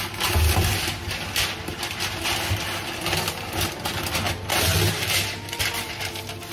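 Baking parchment paper rustling and crinkling as a sheet is handled and torn off for an oven tray, with louder bumps about half a second in and about four and a half seconds in.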